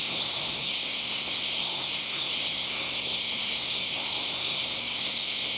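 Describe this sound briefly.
Dense chorus of cicadas, a high, steady hiss with no break, with a few faint short chirps underneath.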